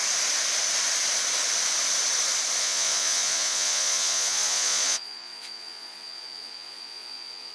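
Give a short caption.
Waterfall: a steady rush of falling water.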